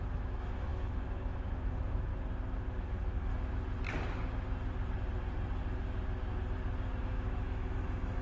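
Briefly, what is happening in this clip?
Class 185 diesel multiple unit's Cummins diesel engines idling steadily at the platform, a low rumble with a steady hum.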